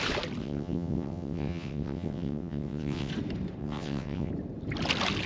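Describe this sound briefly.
Wind on the microphone and choppy water slapping a kayak hull, with repeated sharper splashes.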